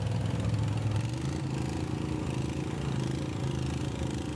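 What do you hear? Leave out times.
Monster lawn mower's engine running steadily as it wades through a pond, with water splashing around its big tyres.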